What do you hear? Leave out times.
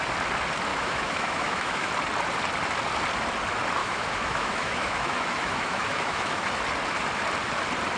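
Steady splashing rush of spring water pouring from a small spout over a log edge into a shallow stream pool.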